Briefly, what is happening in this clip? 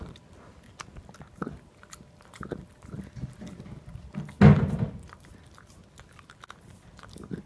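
A Boston terrier gnawing and chewing a boiled pork rib bone: many short, irregular clicking bites.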